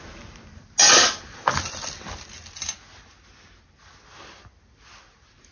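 Jewelry being handled: one sharp click about half a second in as a piece is set down or knocked, a smaller click shortly after, then a couple of seconds of light rustling and clinking as pieces are moved about.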